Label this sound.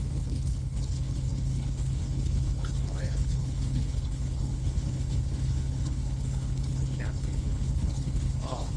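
boat engine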